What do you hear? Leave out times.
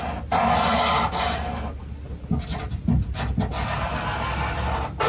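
Paper blending stump rubbing charcoal into drawing paper on its side: soft scratchy strokes with short pauses between them.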